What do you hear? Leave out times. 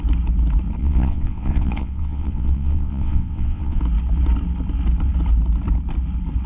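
Mountain bike riding fast over a rough dirt forest trail, heard through a bike-mounted action camera: a loud, steady deep rumble of wind buffeting and vibration, with scattered sharp knocks and rattles as the bike hits bumps.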